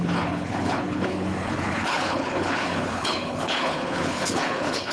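Excavator's diesel engine and hydraulic auger drive running steadily under load while the auger lifts out of the hole, with irregular clunks and thuds as wet clay spoil is flung off the turning flights. The low drone changes pitch about two seconds in.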